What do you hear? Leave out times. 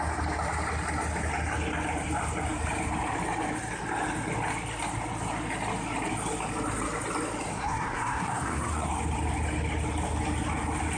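Ready-mix concrete truck running during discharge: the diesel engine and turning drum hum steadily while wet concrete slides and splashes down the discharge chute.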